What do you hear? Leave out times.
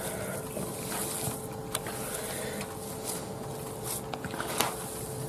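Bare hands kneading raw minced meat in a bowl for meat patties: quiet, wet squishing and patting, with a few sharper clicks.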